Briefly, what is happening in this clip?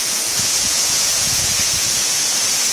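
Dense sleet falling: a steady hiss of ice pellets striking the roof, patio and yard. A low rumble comes and goes underneath in the later part.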